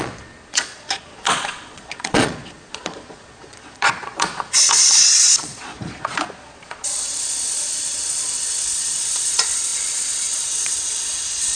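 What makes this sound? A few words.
fluid extractor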